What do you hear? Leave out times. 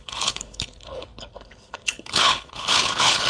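A person chewing a lychee close to the microphone.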